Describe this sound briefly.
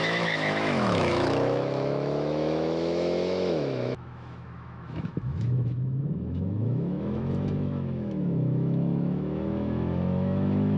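Jaguar XFR's supercharged 5.0-litre V8 revving hard and easing off again and again, its pitch sweeping up and down.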